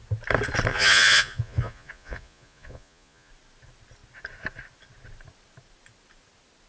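Footsteps crunching on brick rubble and gravel, with gear rustling. A loud scuffing scrape comes about half a second in, then lighter scattered steps and clicks.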